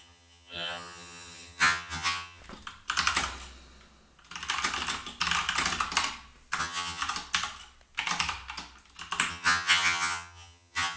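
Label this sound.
computer keyboard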